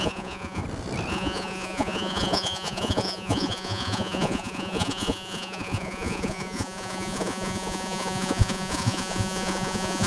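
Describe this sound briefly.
Motorcycles and cars of a road convoy running along at speed, with wind on the microphone. A high, wavering whistle sounds on and off.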